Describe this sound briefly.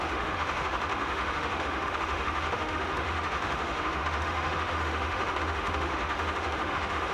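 Steady, unbroken engine-like running of a miniature DIY toy tractor pulling a small trailer.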